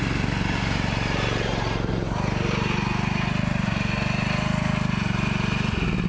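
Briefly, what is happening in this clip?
Riding lawn mower engine running hard at high throttle while the mower is driven through mud.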